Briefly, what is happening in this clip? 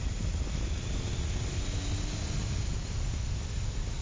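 Triumph Speed Triple 955i's three-cylinder engine under way, its pitch climbing again and again as the bike pulls through the gears, over a steady heavy wind and road rumble.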